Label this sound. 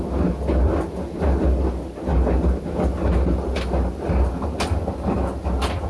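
washing machine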